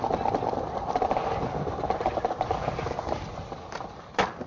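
Skateboard wheels and trucks on a concrete ledge: a steady gritty rolling-and-grinding scrape, then one sharp clack of the board near the end.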